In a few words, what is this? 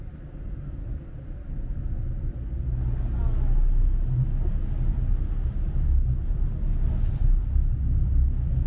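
boat engine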